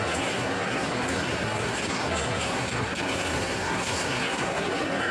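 Freight train of steel gondola cars rolling past, a steady rumble and rattle with the wheels clacking irregularly over the rails.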